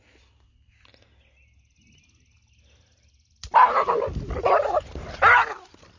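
Dog yelping loudly about three times, starting suddenly about three and a half seconds in: its cry on getting a jolt from an electric fence wire.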